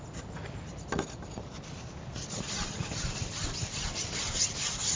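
Carbon fishing pole being shipped out hand over hand, the pole rasping and rubbing through the hands in a run of repeated strokes that starts about two and a half seconds in. Before that there is a single light click about a second in.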